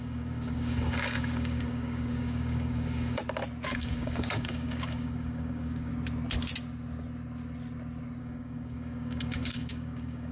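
Hand crimping tool clicking and clacking as a butt connector is crimped onto speaker wire, a few sharp clicks about three and four seconds in, a double clack past six seconds and a small cluster near the end, over a steady low hum.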